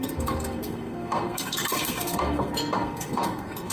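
Glass canister handled on a stone countertop: a series of light clinks and knocks, about eight in four seconds, some with a short ring.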